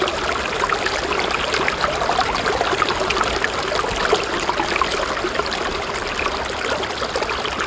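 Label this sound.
river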